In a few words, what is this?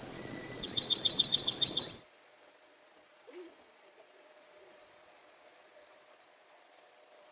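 bird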